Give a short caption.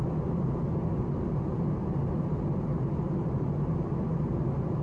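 Steady cabin drone of a Boeing 737-700 in flight, heard from inside the cabin: the CFM56-7B turbofan engines and the rush of airflow make an even, low rumble with a faint steady tone above it.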